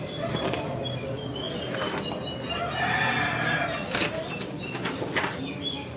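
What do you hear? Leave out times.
Glossy paper posters rustling and crackling as they are handled and shifted.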